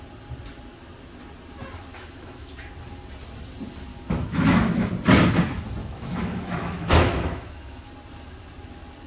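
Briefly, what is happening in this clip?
An interior door in a railcar is opened and shut.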